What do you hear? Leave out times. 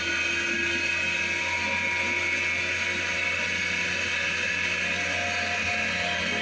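Koinoor centrifugal spin dryer running, its motor and spinning drum giving a steady whine over a low hum.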